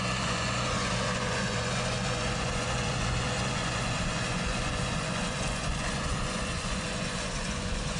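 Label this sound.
tractor engine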